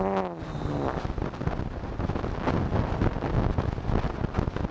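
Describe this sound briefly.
Wind rushing over the RC airplane's onboard camera.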